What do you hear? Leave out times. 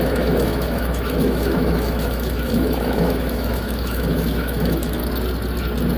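Shallow water sloshing and dripping in a small plastic tub as fingers and a frog move in it.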